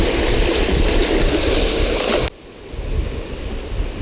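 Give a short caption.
Wind buffeting the microphone.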